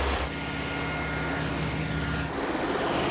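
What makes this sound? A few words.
airplane engine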